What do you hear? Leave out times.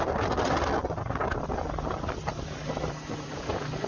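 Speedboat's engine running at speed, with wind buffeting the microphone and water rushing past the hull.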